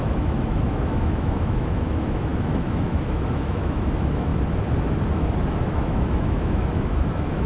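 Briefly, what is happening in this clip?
Escalator running: a steady low rumble from its drive and moving steps.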